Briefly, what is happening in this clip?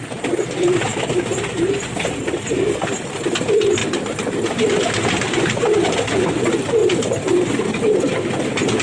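A flock of domestic Gola pigeons cooing, many birds' coos overlapping into a continuous low burbling, with a few light clicks mixed in.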